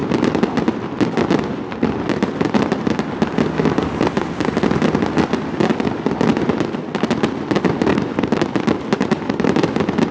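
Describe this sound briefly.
Fireworks display: shells bursting in quick succession with crackling.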